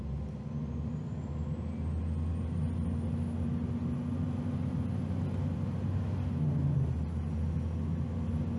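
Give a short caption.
On board a 2001 Gillig Phantom transit bus, its Cummins ISM turbodiesel straight-six pulls hard with a high whine that climbs in pitch, holds.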